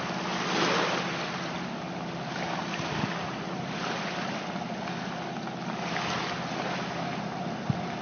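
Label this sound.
waves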